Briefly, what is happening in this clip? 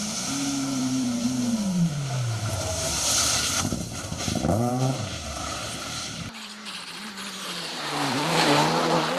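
Rally cars going past at speed in a run of short clips, engines revving hard and dropping back again and again through the gears.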